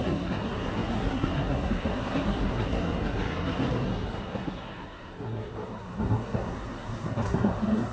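Train running, heard from inside the passenger carriage: a steady low rumble with rail clatter, easing for a moment about four seconds in, then picking up again.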